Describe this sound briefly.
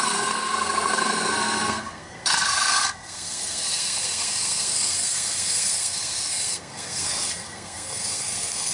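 A wood lathe runs with a steady whine while a turning chisel cuts a spinning wooden spindle.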